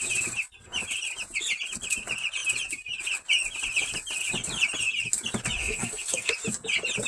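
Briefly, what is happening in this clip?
A brood of young chicks peeping all together, a dense, unbroken chorus of short high chirps, with scattered small clicks.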